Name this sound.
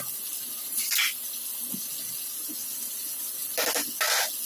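spatula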